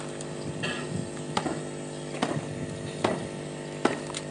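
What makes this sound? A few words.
footsteps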